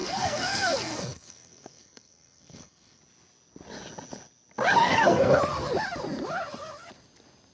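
Two long animal calls with sliding, wavering pitch, one at the start and one about four and a half seconds in, over insects chirping in a steady, evenly spaced high pulse.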